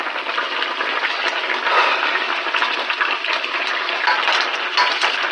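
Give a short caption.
Cubed pork shoulder sizzling steadily in its juices in a stainless steel pot while being stirred with a spoon, the spoon clicking against the pot now and then.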